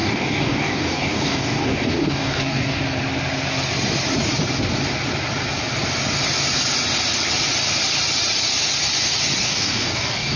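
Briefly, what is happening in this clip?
Komatsu bulldozer's diesel engine running steadily.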